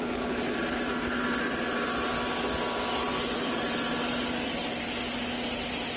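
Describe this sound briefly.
G scale model train running on garden track, a steady motor hum over wheel noise.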